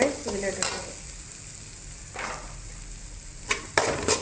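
Chopped onion and tomato masala sizzling in a metal kadai while a spoon stirs it, with a steady frying hiss. Several sharp scrapes and knocks of the spoon against the pan come near the end.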